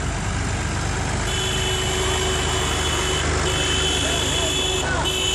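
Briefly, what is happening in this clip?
Old farm tractor engines, a green John Deere among them, running as the tractors drive past in a procession.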